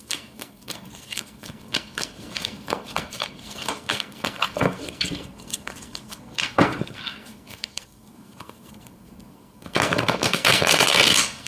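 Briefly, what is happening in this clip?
A deck of tarot cards being shuffled by hand: scattered soft taps and flicks of cards.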